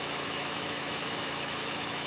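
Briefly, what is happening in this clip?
A few sharp metallic clicks.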